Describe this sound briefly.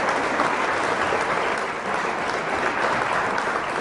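A large audience applauding steadily.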